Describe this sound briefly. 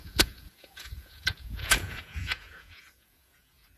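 Wind rushing over the microphone with low rumbling, broken by about six sharp pops and knocks.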